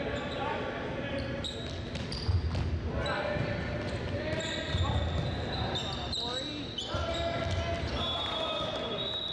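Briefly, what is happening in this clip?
Indoor volleyball play in an echoing gymnasium: players' and spectators' voices, sneakers squeaking on the hardwood court, and the ball being struck several times.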